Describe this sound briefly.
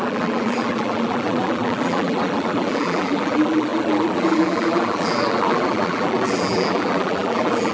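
MTR Kwun Tong line M-Train running in service, heard from the cab of car A205: steady traction-motor hum under wheel-and-rail noise.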